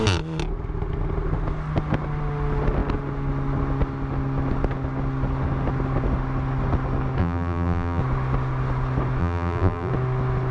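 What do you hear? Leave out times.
Resonator-deleted exhaust of an Audi S3 8V facelift's turbocharged 2.0-litre four-cylinder, heard from under the rear bumper while driving. The pitch falls.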